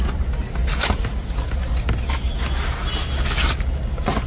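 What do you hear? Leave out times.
Plastic packaging crinkling and rustling as hands handle a bagged wiring harness for a car stereo, with scattered sharp clicks, over a steady low rumble.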